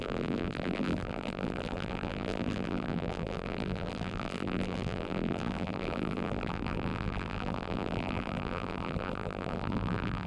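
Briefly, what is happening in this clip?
Mountain bike ridden over a snowy trail: steady wind noise on the microphone and tyre noise on snow, with frequent knocks and rattles from the bike over bumps.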